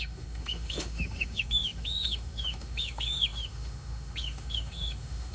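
Young turkey poults and chicks peeping: a run of short, high peeps, each rising and falling, a few a second.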